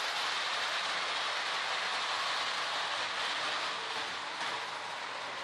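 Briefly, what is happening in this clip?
O gauge tinplate electric model trains running on three-rail metal track.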